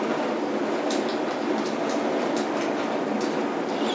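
Steady background noise, an even hiss with a few faint clicks, holding at a constant level with no words over it.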